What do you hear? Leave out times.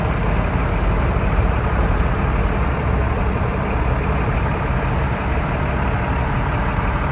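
A heavy vehicle's engine running steadily, with a continuous low rumble.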